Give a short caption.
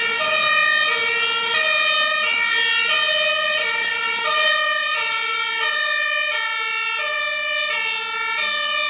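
Fire engines' two-tone sirens (German Martinshorn) sounding as the trucks drive by on an emergency run, the high and low notes alternating steadily.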